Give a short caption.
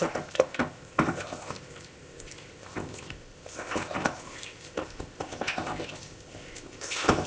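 Spoon and bowl clinking and knocking in irregular taps, with some wet sounds, as chicken is mixed with a yogurt, ginger, garlic and salt marinade.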